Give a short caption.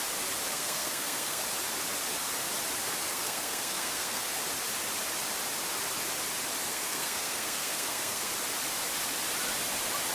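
Waterfall pouring into a rock plunge pool: a steady, loud rush of white water.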